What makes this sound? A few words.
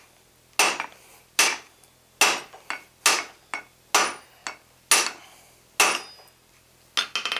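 hammer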